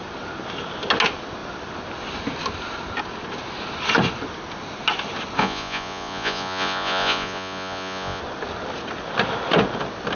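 Subaru Outback's plastic front grille being handled and pressed into its clips: scattered clicks and knocks, with two sharper snaps about a second in and near the end.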